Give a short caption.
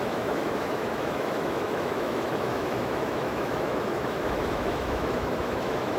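Shallow, rocky river running steadily over stones and riffles: an even rush of water.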